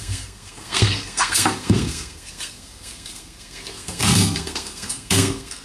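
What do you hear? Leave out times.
Rubber boots stamping and grinding food on a wet floor: repeated squelches and crunches of leafy greens and raw chicken being crushed underfoot, with rubber soles squeaking.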